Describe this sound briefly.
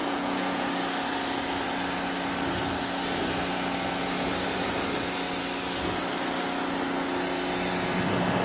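1800 W TEANDE electric pressure washer running steadily: its electric motor and pump hum under the even hiss of the high-pressure water spray.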